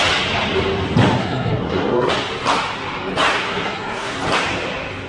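Hockey skate blades scraping the ice in a run of quick strides, a sharp swish about every half second to second, with a heavier thump about a second in.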